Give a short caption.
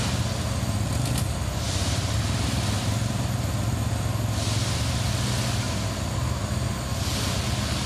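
Diesel engines of railway track maintenance machines, a ballast regulator and a tamper, running steadily.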